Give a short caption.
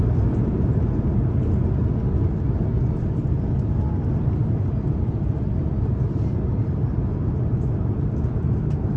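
Airbus A350-900 cabin noise on the landing rollout: a steady low rumble from the wheels on the runway and the engines, slowly fading as the airliner slows.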